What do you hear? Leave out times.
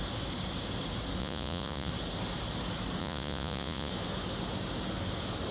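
Steady hiss with a low hum beneath it, from distillery equipment running.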